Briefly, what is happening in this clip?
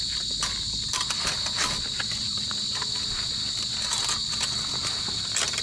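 Insects (crickets or cicadas) trilling steadily at a high pitch.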